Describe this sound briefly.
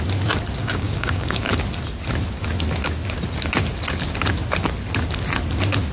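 A dog gnawing a bone.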